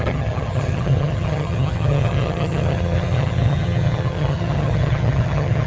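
Renault tanker truck's diesel engine running as the truck drives slowly past, a steady low engine note that grows stronger for a couple of seconds around the middle and then eases.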